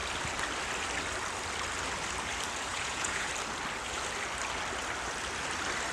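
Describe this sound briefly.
Shallow creek running over stones, a steady rushing of water.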